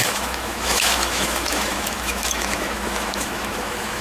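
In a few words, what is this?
ferro rod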